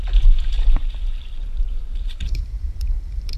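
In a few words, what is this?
fish splash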